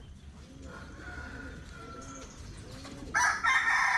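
A rooster crowing loudly, starting about three seconds in after a stretch of faint background sound.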